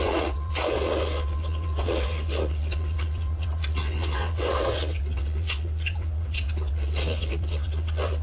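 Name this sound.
noodle slurping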